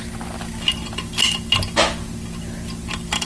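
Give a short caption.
Small metallic clicks and ticks from a foil-wrapped key-blank impressioning tool being worked in a pin-tumbler lock cylinder, irregular and scattered.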